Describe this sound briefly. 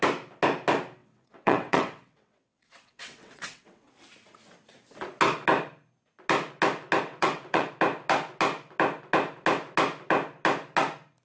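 Paintless dent repair tap-down on a Toyota Camry's sheet-metal panel: a small hammer strikes a knockdown punch held against the metal to lower the high spots around hail dents.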